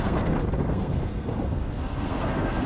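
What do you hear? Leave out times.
Double-stack container freight train cars rolling past, a steady loud rumble of steel wheels on the rails.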